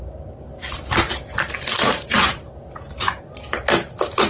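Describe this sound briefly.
Hands stretching, squeezing and folding a large batch of clear slime mixed with makeup and glitter, making irregular sticky crackles and pops.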